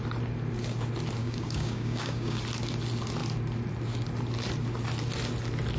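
Hands handling things in a box of packing paper and cables: scattered rustles and light knocks, the sharpest a little before the end, over a steady low hum.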